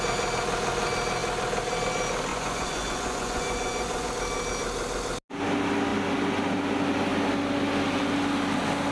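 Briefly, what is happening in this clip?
Concrete pumping machinery running steadily: a trailer concrete pump working beside a transit mixer truck, a steady engine drone with a strong low tone.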